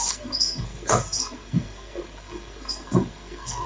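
Printed fabric being spread out and smoothed by hand on a table: a few short, soft rustles and brushes, spaced apart.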